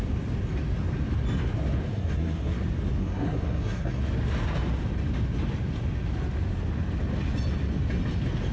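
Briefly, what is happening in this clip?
Covered hopper cars of a freight train rolling past at close range: a steady, loud rumble and clatter of steel wheels on the rails.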